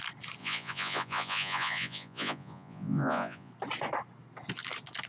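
Clear plastic shrink wrap and a card-pack wrapper crinkling and crackling as they are pulled and torn open by hand, in quick irregular bursts.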